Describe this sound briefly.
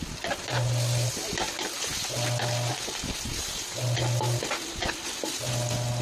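Sliced onions and garlic sizzling in a wok while a spatula stirs them, knocking and scraping against the metal a dozen or so times.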